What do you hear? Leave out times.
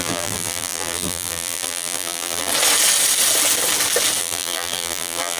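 Steady sizzling from food cooking on a hot gas barbecue, with a few sharp clicks and taps as vegetables are moved about in an aluminium foil tray.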